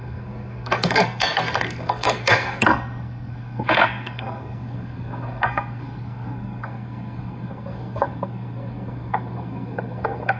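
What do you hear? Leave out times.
Steel ball rolling and clattering through a wooden marble-run roller coaster.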